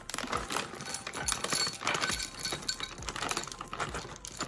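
White chocolate melting wafers poured from a bag into a glass measuring cup: a quick, uneven clatter of small clicks as the hard wafers drop and clink against the glass and each other.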